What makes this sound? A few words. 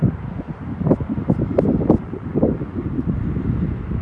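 wind noise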